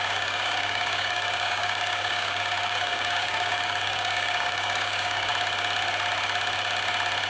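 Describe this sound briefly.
Steady machine hum, unchanging throughout, made of several fixed tones from low to high over a constant noisy background.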